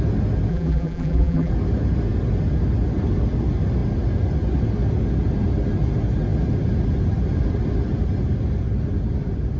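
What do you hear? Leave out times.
Cabin noise of a Boeing 757-200 landing, heard from a window seat.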